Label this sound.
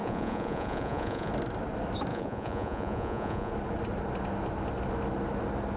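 car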